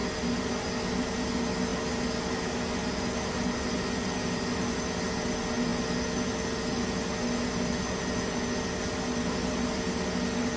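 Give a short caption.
Steady machine hum and air hiss of the running fire-test apparatus and its extraction.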